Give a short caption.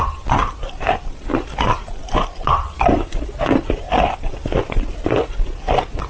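A piece of chalk being crunched and chewed in the mouth.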